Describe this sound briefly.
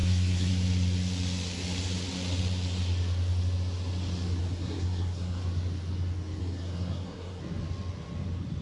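Single-engine turboprop floatplane running across the water on its floats: a steady low propeller drone with a high rushing hiss, both fading as the plane moves away.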